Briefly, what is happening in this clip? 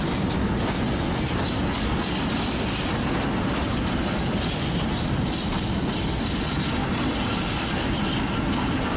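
A freight train's high-sided wagons rolling steadily past at close range, a continuous rumble of steel wheels on rail with clicking from the wheels crossing rail joints.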